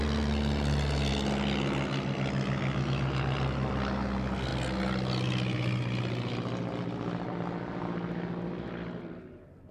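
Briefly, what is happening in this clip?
Miles Magister's de Havilland Gipsy Major four-cylinder engine and propeller in a low flypast.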